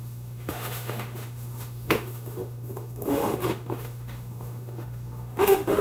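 Handling noise from a drone carrying bag and its packed contents: scattered rustles and small clicks, with a sharp click about two seconds in and two busier bursts of rustling later on.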